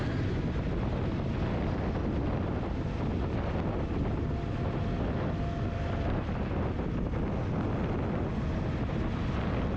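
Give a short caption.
Motorcycle riding through traffic, heard from a helmet-mounted camera: a steady rush of wind on the microphone over the bike's engine and passing vehicles.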